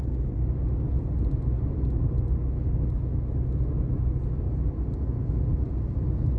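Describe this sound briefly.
Road and engine noise heard from inside a moving car at highway speed, a steady low rumble.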